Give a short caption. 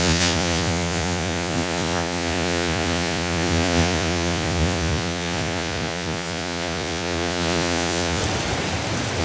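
Sea surf washing in over dark shore rocks.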